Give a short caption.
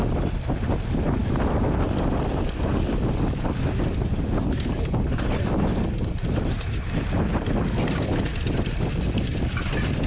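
Wind buffeting the microphone over a mountain bike rattling and its tyres rolling over a rough dirt trail, with many small knocks from bumps.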